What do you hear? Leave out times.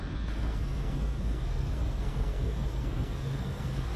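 Land Rover Defender fording a fast-flowing river: water rushing and splashing against the vehicle over a steady low engine sound, with wind on the microphone.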